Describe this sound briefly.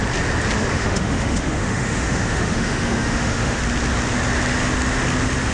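KTM 390 Duke's single-cylinder engine running hard at speed, heavily masked by wind buffeting the microphone.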